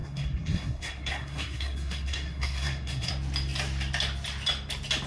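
Rapid metallic clicking and clinking from an engine hoist and its chain being worked as an engine is lowered into the bay, starting sparse and growing dense about halfway through, over a steady low hum.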